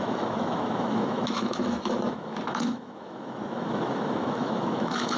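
Small plastic LED bulbs and wire from a string light being handled, giving light clicks and rattles in quick clusters: several about a third of the way in, and a shorter run near the end. A steady background hum runs under them.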